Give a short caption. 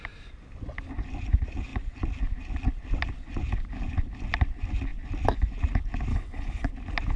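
Choppy waves slapping and splashing against the hull of a Yamaha FXHO WaveRunner jet ski, with wind on the microphone.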